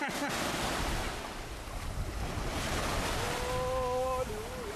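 Small sea waves washing onto a fine-pebble beach, with wind buffeting the microphone. A few short vocal sounds come right at the start, and a little before four seconds in a voice holds a wavering note for about a second.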